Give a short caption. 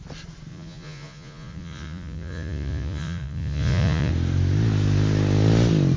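Kawasaki KLX 140L pit bike's single-cylinder four-stroke engine, fitted with a new exhaust pipe, revving up and down as it is ridden through turns.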